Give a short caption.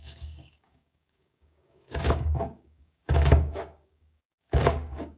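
Crofton chef's knife chopping onion on a plastic cutting board.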